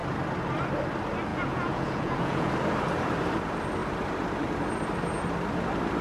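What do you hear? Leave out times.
Steady outdoor background hum of distant road traffic and harbour noise, even throughout, with faint voices in it.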